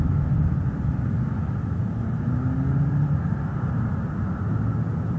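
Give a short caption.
Steady low outdoor rumble.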